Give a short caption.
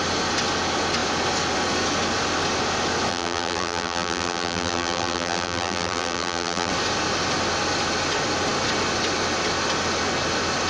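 A large engine running steadily at a constant speed, with a strong low hum and no change in pitch or level.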